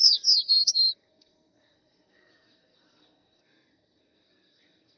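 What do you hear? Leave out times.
Songbird singing.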